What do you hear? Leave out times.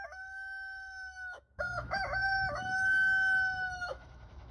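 Buff Orpington roosters crowing: three long cock-a-doodle-doos one after another, the last one the loudest.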